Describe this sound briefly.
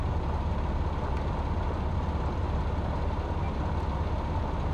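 Jeep engine running steadily with a constant low hum and road noise, heard from the hood.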